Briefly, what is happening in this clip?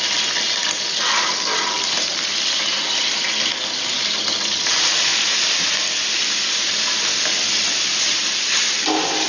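Vermicelli frying in a little ghee in a steel wok, a steady sizzle.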